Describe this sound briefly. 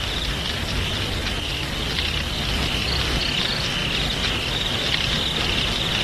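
Crickets chirping steadily over a low background rumble.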